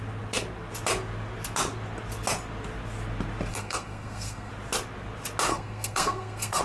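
A dead blow hammer strikes a hand-held manual impact driver a dozen or so times in sharp, irregular knocks, trying to break loose a stuck screw on a carburetor plenum.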